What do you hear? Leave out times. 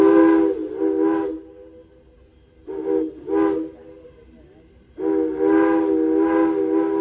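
Steam locomotive whistle blowing a chord of several notes.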